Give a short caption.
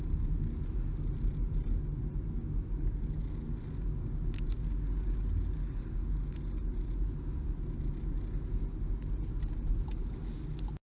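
A helicopter flying low overhead: a steady, loud, low rotor-and-engine rumble.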